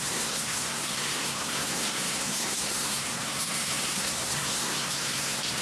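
Soft, steady rain: an even patter of raindrops from a rain-sound ambience track.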